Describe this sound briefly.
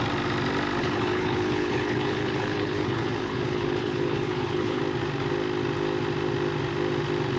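2022 Ski-Doo Freeride 850's Rotax 850 E-TEC two-stroke twin idling steadily through a GGB Mountain Can aftermarket exhaust, loud even at idle.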